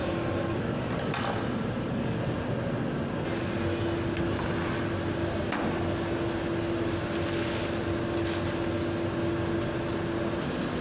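Steady workshop machinery hum with a constant tone, broken by two sharp knocks, the second and louder one a little past five seconds in.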